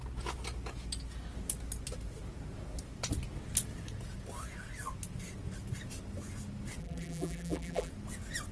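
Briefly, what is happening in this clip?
A freight train of autorack cars rolling slowly past, with a steady low rumble and scattered metallic clicks, ticks and brief squeaks from the cars.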